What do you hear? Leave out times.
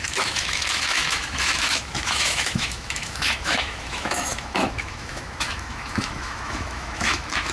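A pot of ramen boiling hard over a burning solid-fuel can: irregular crackling and popping.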